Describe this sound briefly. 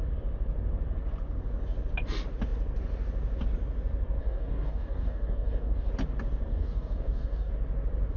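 Scania truck's engine running under way, heard from inside the cab as a steady low drone with road noise.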